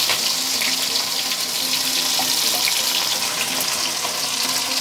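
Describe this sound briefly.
Chopped onion and green chillies sizzling steadily in hot oil with cumin seeds in a kadhai, with scattered small crackles.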